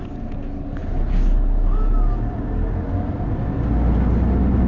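Mercedes-Benz Citaro G C2 articulated bus standing with its engine idling: a steady low rumble that swells louder about a second in and again near the end.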